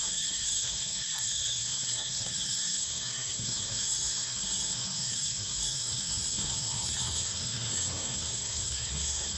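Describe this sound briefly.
A steady, high-pitched shrill drone of forest insects such as cicadas, unbroken throughout, with a low rumble underneath.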